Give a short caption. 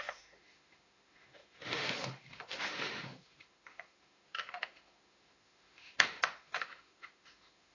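Hand tools working on a submersible water pump's housing as its screws are tightened: scattered clicks and knocks of metal parts.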